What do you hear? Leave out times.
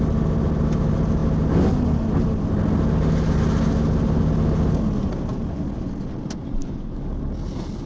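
Heavy truck diesel engine.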